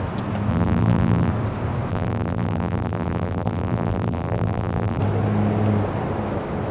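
A low, steady engine hum that sets in about half a second in and stops about six seconds in, with a few faint slaps of boxing gloves on focus mitts.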